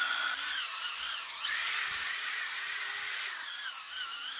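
Corded round-pad orbital sander running against a weathered log wall: a high whine over the hiss of the pad on the wood. Its pitch dips and then jumps up about one and a half seconds in, and falls back about three and a half seconds in.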